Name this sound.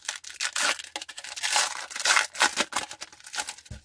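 foil wrapper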